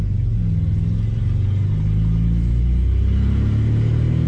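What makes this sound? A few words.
car engine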